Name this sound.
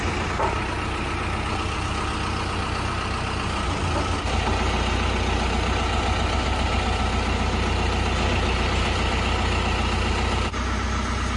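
excavator engine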